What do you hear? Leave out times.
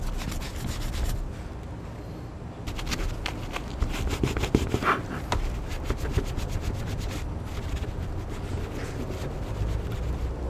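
Abrasive pad rubbed back and forth over the painted metal body of a diecast 1956 Ford Thunderbird model car, in many quick, short sanding strokes.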